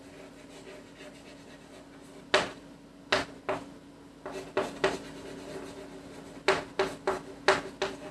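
Handwriting a heading: faint, short writing strokes in several small clusters, starting a couple of seconds in, over a faint steady hum.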